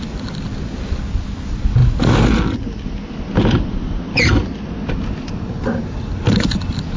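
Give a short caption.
Hand tools clinking, scraping and knocking on a model airplane's engine and its mount as the bolts are worked on. There are a dozen or so sharp clicks and knocks, and a few longer rasping scrapes.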